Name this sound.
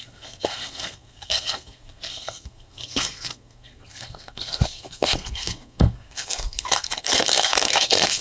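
card pack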